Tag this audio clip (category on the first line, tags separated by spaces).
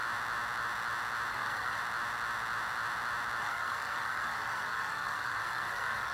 Sound effects > Other mechanisms, engines, machines
IDM Industry Working Machinery